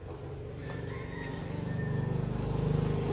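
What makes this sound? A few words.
vehicle engine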